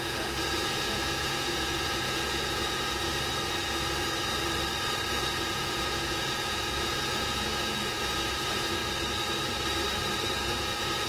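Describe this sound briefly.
Avro Vulcan's Bristol Siddeley Olympus turbojets running steadily during a ground run, heard inside the cockpit: an even rush with several steady high whining tones.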